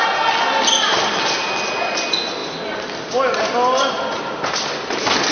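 Echoing sports-hall ambience: a long held tone ends about a second in, followed by voices and scattered clicks and knocks across the hall.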